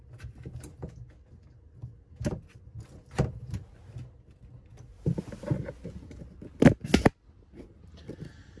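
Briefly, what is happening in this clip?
Scattered clicks, knocks and rustling from hands working the plastic water lines, fittings and inlet valve beside an RV water pump.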